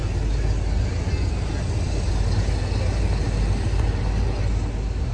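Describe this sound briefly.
Car driving along: a steady low rumble of tyre and engine noise.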